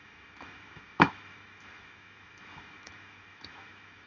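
Computer mouse clicking: one sharp click about a second in and a few faint ticks, over a steady low hiss.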